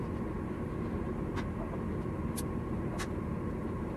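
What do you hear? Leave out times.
Steady low hum, with a few faint clicks and rustles of straight pins and fabric as a side seam is pinned by hand.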